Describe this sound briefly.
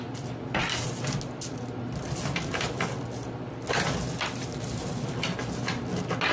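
Small neodymium magnet balls clicking and snapping against each other as strands and slabs of them are handled, played backwards.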